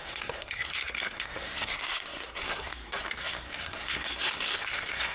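Small clear plastic bag of coil hardware crinkling and rustling as it is handled and pushed into a zippered fabric compartment, with many small irregular clicks.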